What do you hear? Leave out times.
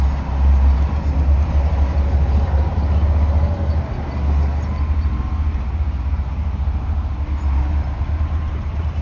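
Heavy diesel earthmoving machinery running steadily with a deep rumble, with a few sharp knocks along the way.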